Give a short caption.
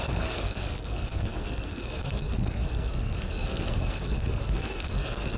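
Bicycle ride on a gravel path heard through a bike-mounted action camera: a steady crackling, crunching noise from the tyres and mount, with a few sharp little knocks.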